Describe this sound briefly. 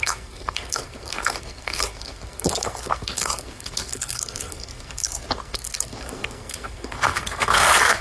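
Close-miked chewing of crunchy fried food (a meal of chicken nuggets and Cajun fries): a steady run of crisp crunches and mouth clicks.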